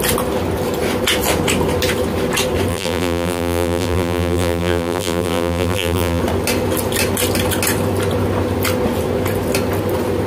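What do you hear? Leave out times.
Two people eating roti and chicken curry with their hands: scattered, faint chewing and mouth sounds, with small clicks of fingers tearing roti against steel plates, over a faint steady hum.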